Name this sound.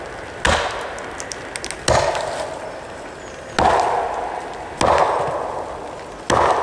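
axe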